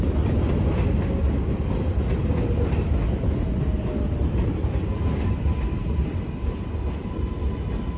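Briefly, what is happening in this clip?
New York City Subway 7 train of R188 cars arriving at a station.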